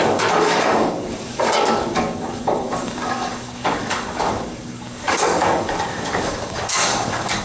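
Locking pliers being worked onto the edge of a steel car body panel: scattered metal clicks and scrapes, with a sharper click past the middle and the loudest one near the end.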